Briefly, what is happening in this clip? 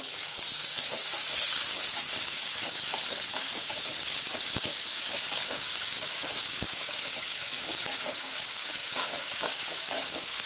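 Onions, green chillies and tomatoes sizzling in hot oil in a steel kadai, stirred with a wooden spatula that scrapes and taps the pan again and again.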